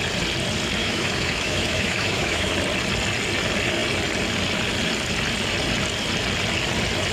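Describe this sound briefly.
Pieces of fish frying in a pan of hot oil: a steady, even sizzle.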